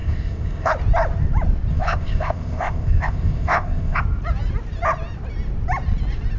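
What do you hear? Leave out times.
Strong wind rumbling on the microphone, with clusters of short, repeated animal calls.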